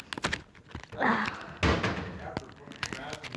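Foil wrapper of a Pokémon trading card booster pack crinkling and tearing as it is ripped open: a run of short crackles, with a couple of longer rips about one and a half seconds in.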